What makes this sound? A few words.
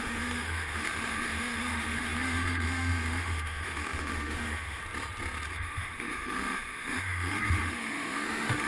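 dirt bike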